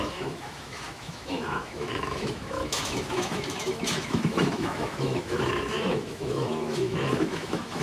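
Pigs and piglets grunting continually, with a few short, shrill squeals about three, four and eight seconds in.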